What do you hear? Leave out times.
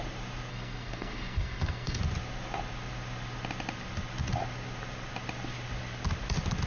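Typing on a computer keyboard: scattered, irregular keystrokes with short pauses, over a steady low hum.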